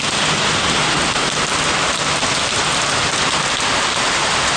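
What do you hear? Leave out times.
Heavy rain pouring down with a steady hiss.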